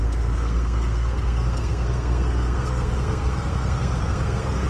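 Truck engine running with a steady low drone; shortly before the end its pitch shifts up a little.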